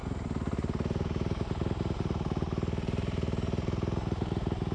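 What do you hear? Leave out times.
Enduro dirt bike engine heard from on board, running under throttle over rough ground.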